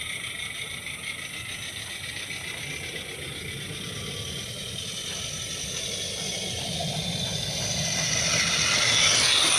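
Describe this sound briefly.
Roundhouse Sammy live-steam model locomotive running laps of a garden track.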